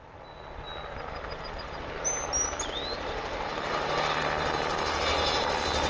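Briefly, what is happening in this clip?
Low-flying gypsy moth spraying helicopter approaching.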